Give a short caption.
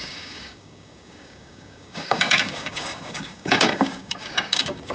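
Metal parts clicking and rattling as components are handled and fitted in a snowmobile's engine bay.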